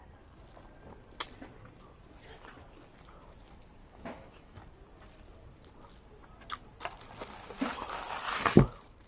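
A person chewing a mouthful of rice and meat, with small scattered clicks from mouth and fingers. About eight seconds in a rush of noise builds and ends in one loud thump.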